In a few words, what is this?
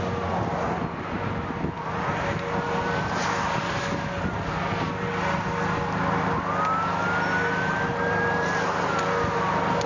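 siren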